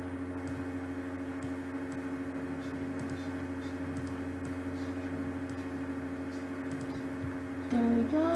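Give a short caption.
Steady electrical hum with several constant tones, the background noise of a recording setup, with faint clicks scattered through.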